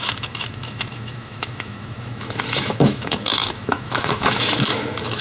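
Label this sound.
paper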